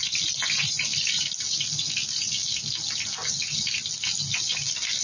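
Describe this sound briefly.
Carrot chunks and pieces of chicken fat frying in hot oil in a non-stick wok: a steady sizzle with scattered sharper crackles.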